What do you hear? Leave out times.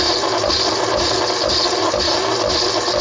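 Nespresso Lattissima Pro coffee machine running.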